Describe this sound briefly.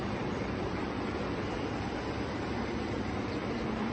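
Steady, unchanging drone of an idling diesel tractor engine close to the microphone, blended with the hum of sugar-mill machinery.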